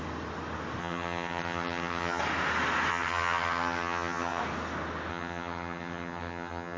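Road traffic on a bridge: a heavy truck passes close by, its engine and tyre noise swelling to a peak about halfway through and then fading, over a steady low rumble.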